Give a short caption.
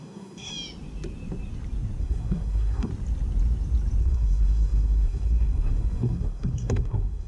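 Wind rumbling on an action camera's microphone, with the water and knocks of a kayak being paddled.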